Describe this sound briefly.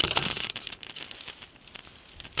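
Rustling and crackling in dry leaf litter and brush as the small camera is carried through it.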